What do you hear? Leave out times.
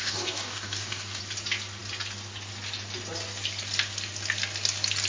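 Brik pastries frying in a pan of oil: a continuous crackling sizzle, over a low steady hum.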